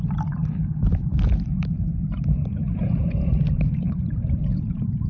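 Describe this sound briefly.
Muffled underwater sound picked up by a submerged camera.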